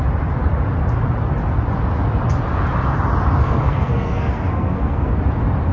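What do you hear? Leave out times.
Outdoor traffic noise: a steady low rumble.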